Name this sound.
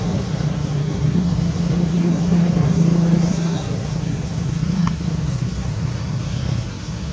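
engine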